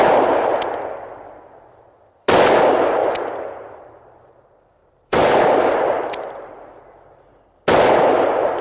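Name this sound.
revolver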